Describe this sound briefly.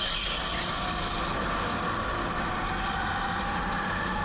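Rental go-kart engine running at racing speed, its pitch rising and falling again and again as the kart accelerates and slows through the corners.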